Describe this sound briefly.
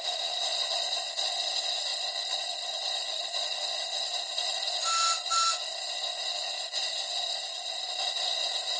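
Brass chuff pot taking the exhaust of two model steam engines running on compressed air.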